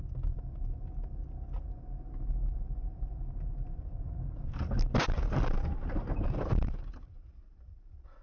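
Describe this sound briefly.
Road and engine rumble of a car driving, heard from inside the car.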